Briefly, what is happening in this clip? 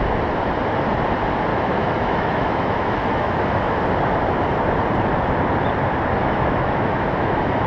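Ocean surf breaking and washing up a sandy beach: a steady, unbroken rush with a low rumble.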